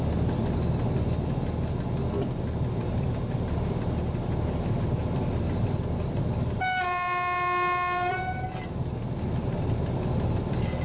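SU45 diesel locomotive running steadily, heard from the cab, with one warning blast on its horn of about two seconds, a single steady tone, past the middle.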